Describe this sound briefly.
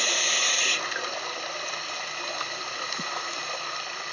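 Scuba diver breathing through a regulator underwater.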